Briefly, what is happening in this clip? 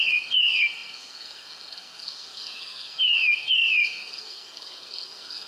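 Insects trilling steadily at a high pitch.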